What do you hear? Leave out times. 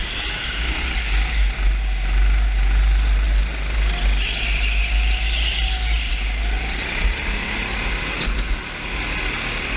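Motor vehicle engines running, their pitch rising and falling as they rev, over a heavy low rumble. A few short sharp noises stand out along the way.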